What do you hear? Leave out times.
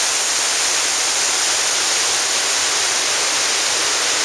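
Rensselaerville Falls' cascade rushing, a loud, steady hiss of falling water.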